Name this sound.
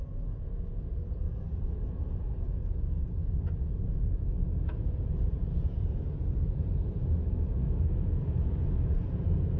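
car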